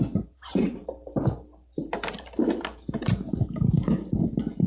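Irregular knocks, bumps and rustles of objects and papers being handled at a wooden lectern.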